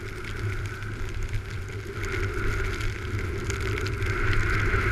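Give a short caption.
Wind rushing over a skier's body-mounted camera while skiing downhill, with skis hissing through snow and a few sharp knocks from bumps and turns.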